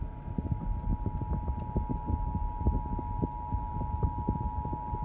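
Emergency Alert System attention signal played through a car radio's speakers: the steady two-tone alert (853 and 960 Hz together) that comes before a warning message, over an uneven crackling rumble of reception noise and cabin noise.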